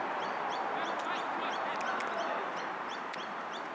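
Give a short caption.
Birds chirping and calling again and again over steady outdoor background noise, with a few sharp knocks scattered through.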